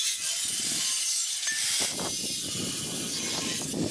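Angle grinder's abrasive cut-off disc cutting through square steel tube, a steady high-pitched hiss.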